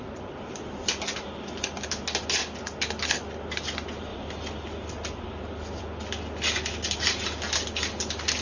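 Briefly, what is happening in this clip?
Crisp crinkling and tapping of packaging as the wrapped MacBook Pro power adapter is lifted out of its cardboard tray and handled.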